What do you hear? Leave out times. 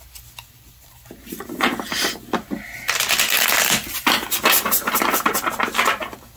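A tarot deck shuffled by hand: several short bursts of rapid card clicks and riffles, with quiet pauses between them.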